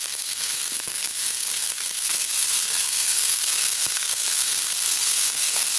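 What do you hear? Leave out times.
Ground beef frying in a hot stainless-steel wok with onion and garlic.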